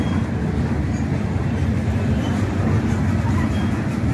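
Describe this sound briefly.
Freight train of covered hopper cars rolling past, a steady low rumble of steel wheels on the rails.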